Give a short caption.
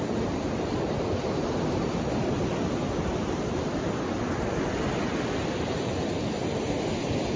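Gentle ocean surf.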